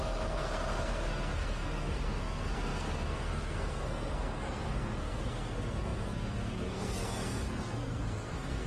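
Street traffic over a steady low rumble of wind and road noise, picked up riding a Xiaomi Mi 1S electric scooter, with a short hiss about seven seconds in.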